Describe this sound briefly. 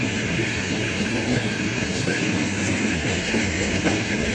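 Freight train of open gondola wagons rolling past over a low concrete bridge: a steady rumble.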